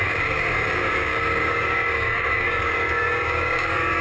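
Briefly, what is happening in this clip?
Porsche 944 race car's four-cylinder engine heard from inside the stripped cockpit, running hard at high revs. The engine note drops and climbs again several times as the car brakes for corners and accelerates out of them.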